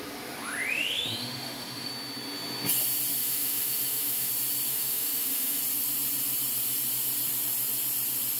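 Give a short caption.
HOMAG Profi BMG211 CNC machining centre's spindle spinning up.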